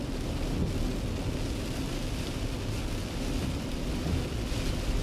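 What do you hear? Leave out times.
Rain falling on a car's windshield and body, heard from inside the cabin over the steady low rumble of the car driving on a wet road.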